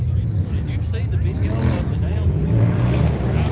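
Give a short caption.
UTV engines revving hard on and off the throttle, pitch rising and falling again and again, as the machines climb a rocky hill course under load.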